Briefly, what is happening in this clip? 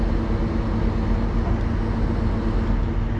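Truck-mounted Palfinger knuckle-boom crane running, its truck engine and hydraulic pump giving a steady, even hum while the crane holds a bundle of steel rebar on its hook.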